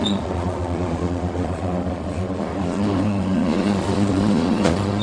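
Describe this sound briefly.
A steady low mechanical hum, with three sharp clicks of a knife against a plastic cutting board while raw geoduck siphon is sliced.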